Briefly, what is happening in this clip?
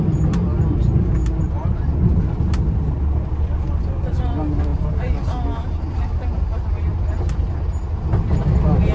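Bristol LS coach's diesel engine heard from inside the saloon.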